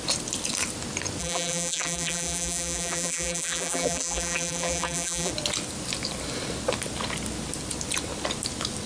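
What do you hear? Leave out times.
Close-miked eating of spicy fried chicken wings.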